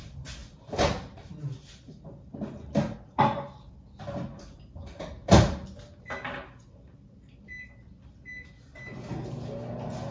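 Marginated tortoise biting and tearing at flowering plant stems: irregular sharp crunches and rustles, the loudest about five and a half seconds in. Near the end a steady low hum comes in.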